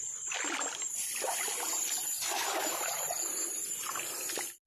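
Irregular rustling and light splashing of someone moving through grass and shallow water at a riverbank, over a steady high chirring of crickets. The sound drops out briefly near the end.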